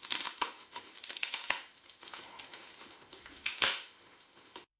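Crinkling and rustling of the protective plastic wrapping around a NAS unit as hands pull and unfold it, with a sharp snap a little before the end. The sound cuts off suddenly near the end.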